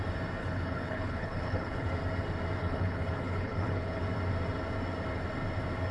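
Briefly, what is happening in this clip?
Beechcraft Premier I's twin Williams FJ44 turbofan engines running at idle, heard from inside the cockpit: a steady low hum under a steady turbine whine.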